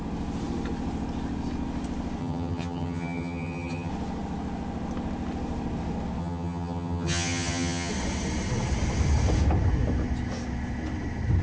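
Onboard sound in JR Kyushu 103 series 1500-subseries electric car MoHa 103-1503: a steady low hum from the car's equipment. About seven seconds in, a burst of compressed-air hiss lasts about two seconds, with a low rumble swelling under it.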